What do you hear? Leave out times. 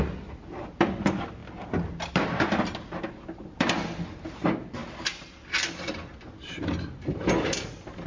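Irregular knocks, clicks and clatter of tool-cabinet parts and drawers being handled and fitted.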